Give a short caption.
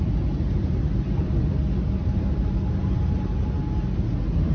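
Bangkok MRT Yellow Line monorail train running, heard from inside the carriage: a steady low rumble.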